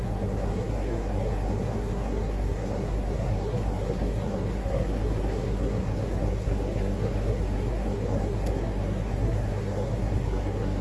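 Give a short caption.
Steady low hum with an even rushing noise underneath, from running aquarium equipment such as air pumps and filters.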